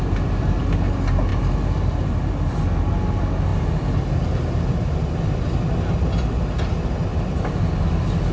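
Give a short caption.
JCB 3DX backhoe loader's diesel engine running steadily under load as the backhoe digs and swings soil, with faint hydraulic whine.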